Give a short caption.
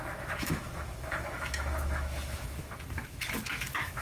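Kittens playing on a laminate floor: scattered light patter of paws, scuffs and taps.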